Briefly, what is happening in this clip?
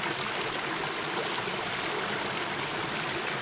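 Small forest brook babbling steadily as it splashes over a low step between mossy rocks.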